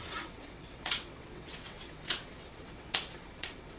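A metal spoon clicking and scraping against a metal mixing bowl while a mixture is scooped out: about six short, sharp clicks spread out, the first the loudest.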